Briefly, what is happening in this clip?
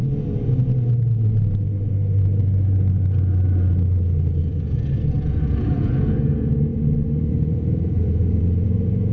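A car's engine and road noise heard from inside the cabin while lapping a track at speed: a loud, steady low drone.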